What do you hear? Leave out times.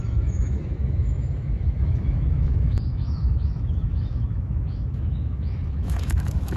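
Wind rumbling on the microphone, with faint bird calls.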